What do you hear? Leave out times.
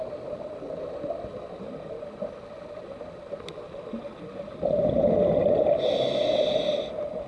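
A scuba diver breathing through a regulator underwater.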